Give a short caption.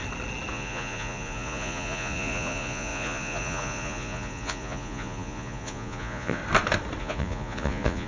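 Dickie Toys City Liner toy tram moving along a wooden toy track: a steady hiss with faint high tones.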